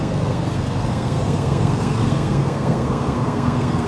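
Steady low rumble of road traffic from a nearby road.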